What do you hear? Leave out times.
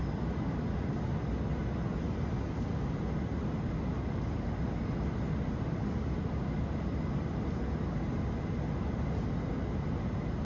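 Loud, steady low rumble of an airliner's engines and airflow heard inside the passenger cabin.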